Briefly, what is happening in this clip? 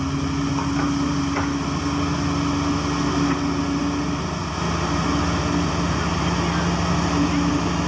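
Sakai SV526DF padfoot vibratory roller's diesel engine running steadily.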